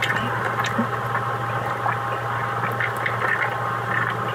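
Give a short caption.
A person gulping water from a glass, with faint, scattered swallowing and mouth clicks over a low steady hum.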